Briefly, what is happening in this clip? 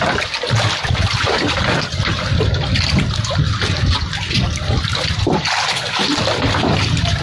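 Water splashing and dripping as a fishing net is hauled by hand over the side of an outrigger boat, over a low steady rumble.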